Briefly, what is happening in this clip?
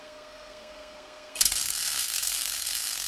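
MIG welder arc crackling as a steel strap is welded onto the engine stand's tube. It comes in two spells.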